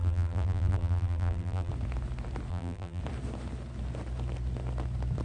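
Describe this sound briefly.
Light rain pattering as many small, irregular drop ticks.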